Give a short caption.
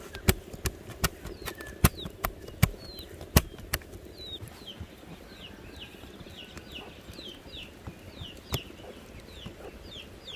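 Domestic hens clucking with small birds chirping in quick short notes.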